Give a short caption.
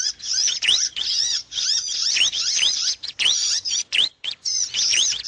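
Bar-winged prinia (ciblek) distress calls, the 'kejepit' or screaming call of a bird pinched in a trap.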